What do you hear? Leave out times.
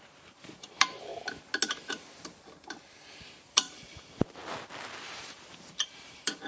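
Wrench clicking and small metal knocks, irregular and sharp, as two bolts on a Briggs & Stratton engine's connecting rod are tightened to 100 inch-pounds.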